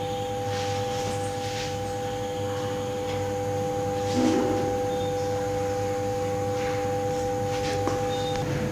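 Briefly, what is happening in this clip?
Two steady pure tones held together over a low hum.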